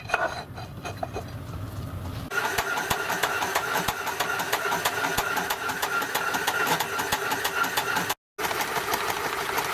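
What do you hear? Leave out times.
Metalworking machine tools running in a string of short clips, with a fast, even mechanical rhythm that changes at each cut.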